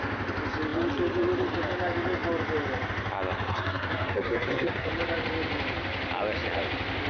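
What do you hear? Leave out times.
Steady street traffic noise.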